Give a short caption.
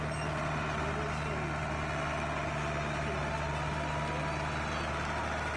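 Tractor engine running steadily.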